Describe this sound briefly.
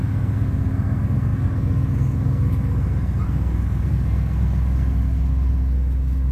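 An engine running steadily with a low, even hum.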